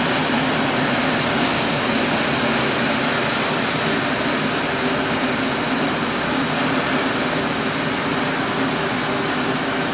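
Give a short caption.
Steady low drone of a passing inland cargo convoy's diesel engine.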